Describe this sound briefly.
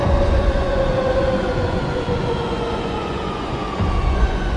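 Elevated train pulling into a station: low rumble of the wheels on the track under a whine that falls slowly in pitch as the train slows.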